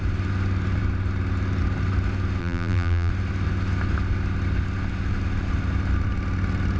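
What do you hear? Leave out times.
Vehicle engine running steadily at a constant cruising speed, its note holding one pitch.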